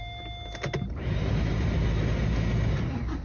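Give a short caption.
Vauxhall Corsa van engine being started. A faint steady whine sounds with the ignition on.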